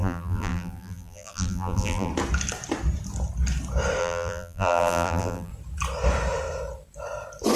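A man chewing instant noodles in soup close to the microphone, with wet mouth clicks and heavy breathing between mouthfuls. A louder breathy sound comes about three and a half to four and a half seconds in, and a short sharp sniff comes near the end, over a low steady hum.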